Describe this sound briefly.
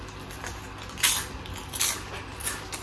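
A plastic snack bag crinkling faintly a few times as a hand reaches in for the snacks, over a low steady hum.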